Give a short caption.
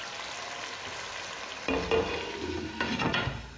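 Chicken sizzling as it fries in a little water in a pot.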